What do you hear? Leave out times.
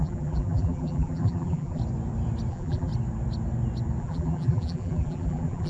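Outdoor ambience.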